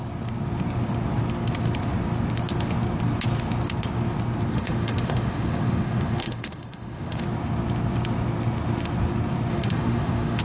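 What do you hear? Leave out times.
Wood fire of sticks and branches crackling, with irregular sharp pops, over a steady low hum.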